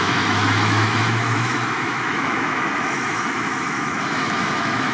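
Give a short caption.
City street traffic noise, a steady rumble of passing vehicles.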